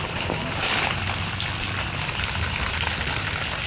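Footsteps crunching and rustling through plastic litter and debris, with scattered small crackles and one louder crunch about a second in. A faint steady high whine runs underneath.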